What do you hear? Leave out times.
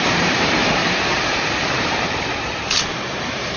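Small waves washing onto a sandy beach in a steady, gently swelling wash of surf.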